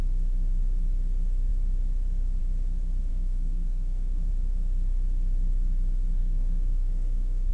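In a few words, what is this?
hum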